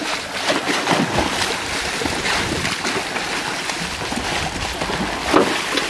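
A large halibut thrashing at the surface beside a boat, the water splashing steadily, with two sharp slaps less than a second apart near the end.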